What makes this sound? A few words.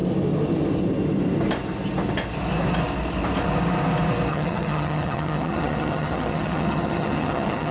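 treadle hammer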